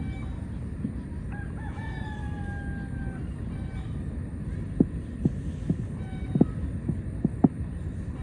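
A rooster crowing once, one long call of about two seconds that falls slightly in pitch. In the second half come several short, soft low thumps.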